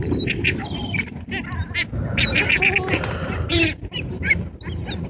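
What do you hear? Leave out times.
A feeding flock of gulls, mostly ring-billed gulls, calling over one another in many short, high cries.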